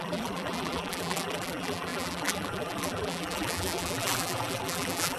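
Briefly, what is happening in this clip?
Pad Thai frying in a hot wok: a steady sizzle dotted with many small crackles, over a low steady hum.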